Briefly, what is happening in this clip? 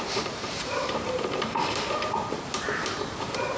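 Rubber air intake duct being worked into place by a gloved hand: faint rubbing and handling noise with a few light clicks and knocks.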